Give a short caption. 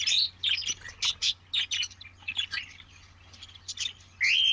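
Cockatiel and budgie chicks and their parents calling inside the nest box.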